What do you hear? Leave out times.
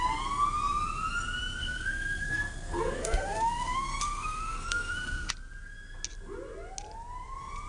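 Recorded siren tone played through a homemade speaker siren rig.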